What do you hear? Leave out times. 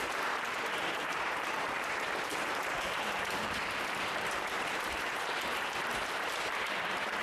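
Concert-hall audience applauding steadily, an even, unbroken clapping that holds at one level throughout.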